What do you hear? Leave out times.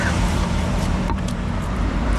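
A large broad-bladed knife knocking and scraping on a wooden chopping stump as a tilapia is scaled and cut.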